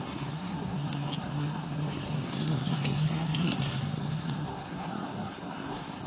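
Whey trickling in a thin stream from a squeezed cloth bundle of yogurt through a mesh strainer into a bowl, with scattered small drips and splashes. A low hum runs underneath and grows a little louder in the middle.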